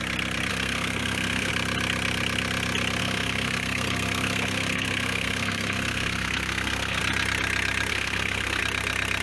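The 1.9 litre ABL turbodiesel engine of a VW T4 van idling steadily on a test run, after a new alternator belt and coolant flange were fitted.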